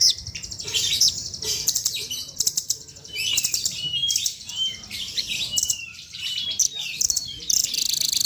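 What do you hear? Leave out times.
Blue nuthatch calling: many sharp, high chips and short curved notes, given in quick, irregular bursts.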